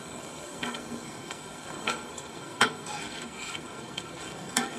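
Oil sizzling softly in a kadhai as corn-flour nacho chips deep-fry, with a perforated metal spoon clinking sharply against the pan about four times while chips are scooped out.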